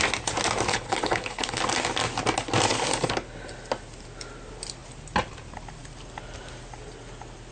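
A packet of wipes crinkling as a wipe is pulled out, a dense crackle for about three and a half seconds, followed by a few faint clicks and one sharper tick.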